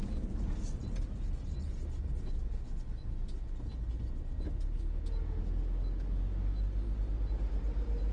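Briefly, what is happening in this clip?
Diesel engine and cab noise of a SANY 6x4 dump truck driving on the road, a steady low rumble heard from inside the cab.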